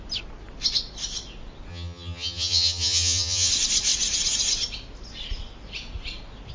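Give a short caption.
Swallows calling: a run of quick falling chirps.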